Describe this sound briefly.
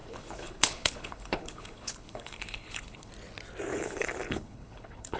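Eggshell cracking and crackling as an egg is peeled by gloved hands.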